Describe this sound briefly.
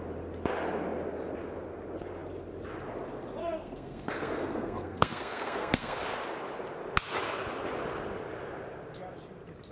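A series of shotgun shots at clay targets: sharp cracks, some close and loud, others fainter, each trailing a long rolling echo.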